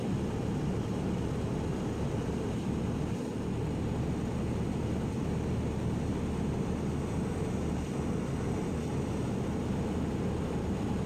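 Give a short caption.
Steady drone of a light propeller plane's engine and rushing air, heard from inside the cabin on the approach to landing.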